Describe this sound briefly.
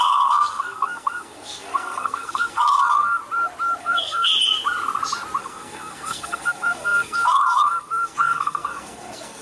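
Zebra dove (perkutut) singing.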